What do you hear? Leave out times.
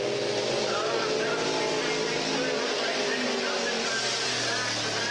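Dirt-track stock car engines racing, their pitch falling as the drivers lift for a turn and climbing again as they get back on the throttle.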